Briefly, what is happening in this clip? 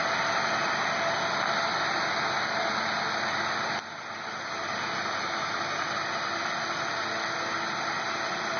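Engines of a slow heavy-haul truck convoy running steadily, with road noise.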